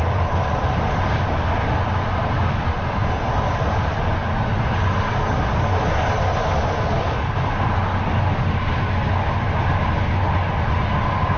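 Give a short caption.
Steady running noise of a moving Trenitalia Intercity Notte passenger coach: wheels on rails and a low hum, heard from inside the compartment.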